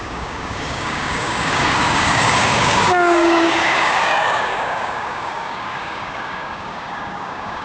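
Electric multiple unit passing close by at speed. The rail noise builds for about three seconds, its whine drops sharply in pitch as it goes by, and then the noise fades away.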